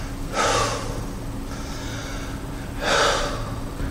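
A man breathing hard to recover from a set of sit-ups: two heavy breaths, about two and a half seconds apart, with a fainter one between.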